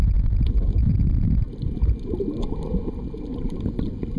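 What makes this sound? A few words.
underwater noise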